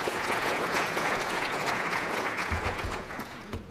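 Auditorium audience applauding, a dense patter of many hands clapping that is strongest over the first couple of seconds and dies away near the end.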